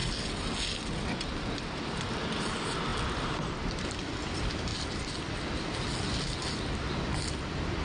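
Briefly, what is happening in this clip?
Steady rushing of a river, with sausages sizzling in a frying pan and a few light clicks of a fork against the pan.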